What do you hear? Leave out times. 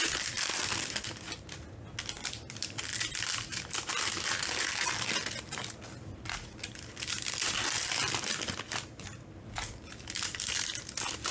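Foil trading-card pack wrappers being torn open and crinkled by hand.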